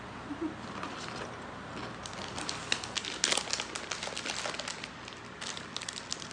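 A crinkly potato chip bag being handled and folded shut. It makes a run of sharp crackles that are busiest around three seconds in.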